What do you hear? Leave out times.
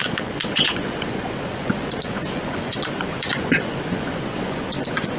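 Computer keyboard typing.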